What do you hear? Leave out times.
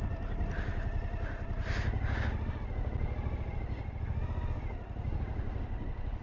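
Suzuki V-Strom 1050XT's V-twin engine running steadily under a rider on a dirt track.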